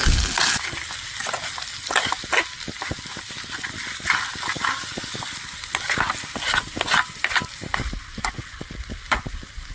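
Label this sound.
frying food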